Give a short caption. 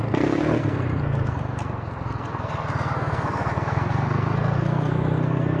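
Yamaha NMAX scooter's single-cylinder engine breathing through an aftermarket power pipe exhaust, pulling away while ridden.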